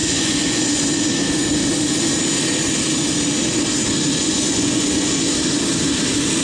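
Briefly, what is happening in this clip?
Pilatus PC-12's single PT6A turboprop engine and propeller running, first more distantly as the aircraft rolls out along the runway.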